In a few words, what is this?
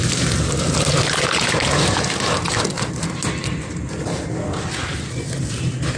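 clay paste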